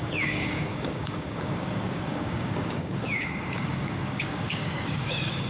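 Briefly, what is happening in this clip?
Steady high insect drone.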